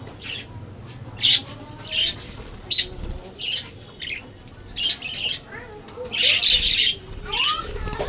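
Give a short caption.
Chickens calling in a farmyard: many short, high chirps follow one another throughout.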